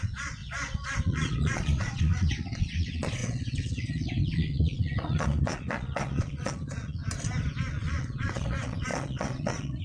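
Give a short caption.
Steel cleaver chopping a paste of ground pork and fish on a wooden chopping block, in irregular strokes with short fast runs. Poultry cluck in the background.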